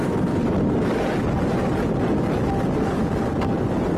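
Strong wind from a nearby tornado rushing and buffeting the microphone of a car, a steady deep rumble with a faint high tone that comes and goes.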